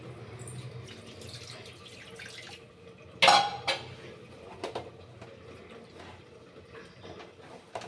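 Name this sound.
pouring water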